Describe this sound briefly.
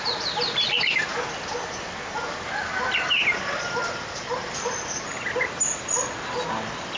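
Red-whiskered bulbuls calling.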